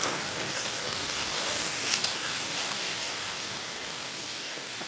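A shot cracks at the very start and dies away quickly. A steady hiss follows, with faint rustling about two seconds in.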